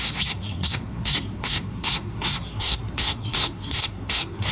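Sandpaper rubbed back and forth by hand over a motorcycle drum brake shoe's lining, in quick even strokes of about three a second. It is scuffing off the blackened, glazed surface that makes the brake slip.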